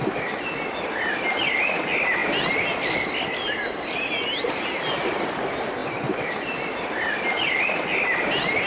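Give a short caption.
Birds chirping and calling over a steady background hiss.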